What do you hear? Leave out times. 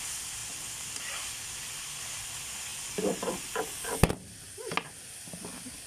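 Shredded cabbage and carrots sizzling steadily in a non-stick frying pan, with a few scrapes and knocks of a slotted spatula as they are stirred.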